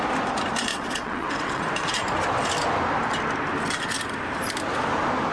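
Pressurised liquid-fuel camp stove burning with a loud, steady rushing noise, with a few light metallic clicks on top.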